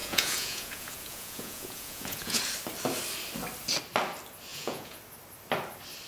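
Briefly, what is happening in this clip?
Whisky sloshing in a glass bottle and a series of soft gulps as someone drinks straight from it.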